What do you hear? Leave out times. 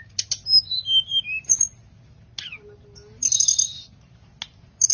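Caged hill blue flycatcher singing: short, varied phrases of high whistled notes and quick trills.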